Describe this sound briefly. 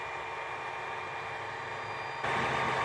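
Creality Ender 3 3D printer at work, its stepper motors whining in tones that rise and fall with each move of the print head over a steady fan hum.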